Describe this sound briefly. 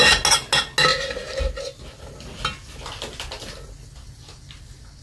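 Metal spoon scraping and clinking against the inside of a stainless steel pot, scooping out thick boiled-down cola syrup.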